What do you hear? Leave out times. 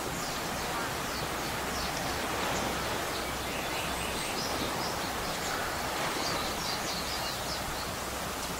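Breeze rustling steadily through tall grass.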